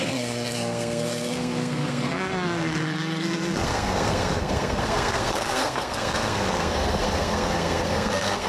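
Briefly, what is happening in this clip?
Racing buggy's engine revving up and down as it laps a dirt track, its pitch rising and falling with each throttle change.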